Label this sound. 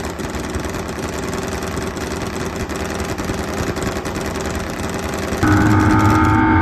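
car engine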